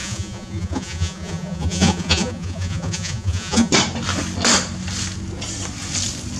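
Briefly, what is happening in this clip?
Puppies suckling at their mother's teats: a run of wet smacking and clicking sounds.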